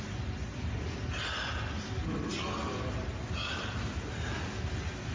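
A man breathing hard and gasping in about three short, sharp breaths while straining to hold a loaded barbell overhead in a deep squat, over a steady low hum.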